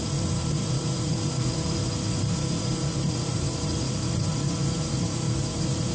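Steady engine drone: a constant low rumble with several unchanging tones layered above it.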